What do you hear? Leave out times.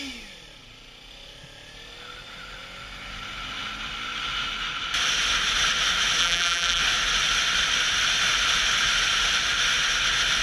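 Kawasaki Ninja 300 ride heard from a camera on the bike: steady wind and road noise with the parallel-twin engine running underneath.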